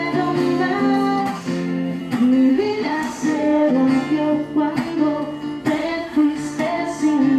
Diagonal, Barcelona, Espagne - chanteuse de rue
une chanteuse de rue à la station métro Diagonale
a street singer at Diagonale metro station
Barcelona, Spain, 14 March 2019, ~19:00